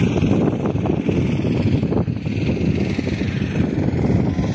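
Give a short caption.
Wind rumbling on the microphone over the sound of road traffic.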